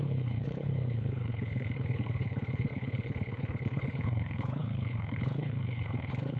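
Honda XRM110 single-cylinder four-stroke engine running and blipped up and down several times, with a steady high-pitched whine through the middle. The noise is the flywheel scraping against the stator coil, its magnet damaged.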